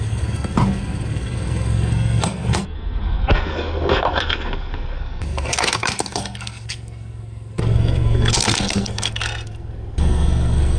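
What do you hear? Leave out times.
A car tyre rolling over and crushing small packaged items such as drink cartons, giving a string of sharp cracks and pops.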